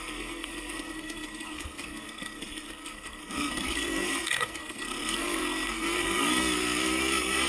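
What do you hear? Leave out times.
Dirt bike engine running low and steady, with a scattering of sharp knocks and clacks.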